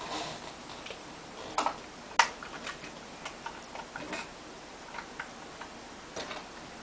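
Scattered light clicks and taps of small makeup items being picked up and handled, irregularly spaced, the two sharpest about two and two and a half seconds in.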